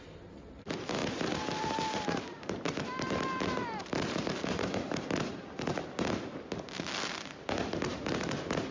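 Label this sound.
fireworks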